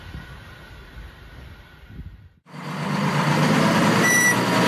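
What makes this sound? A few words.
train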